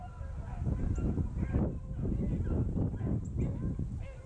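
Heavy wind buffeting the microphone, with rabbit hounds faintly baying on a trail.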